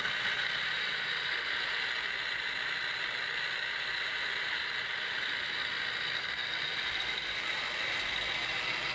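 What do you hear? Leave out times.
Strands 16-inch single-phase geared-head drill press switched on, its motor and gearbox running with a steady whine.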